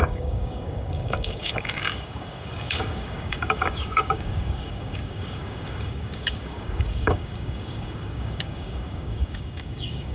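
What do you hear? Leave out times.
Scattered sharp knocks and clicks, with quiet between, as a knife and raw lamb legs are handled on a wooden cutting board.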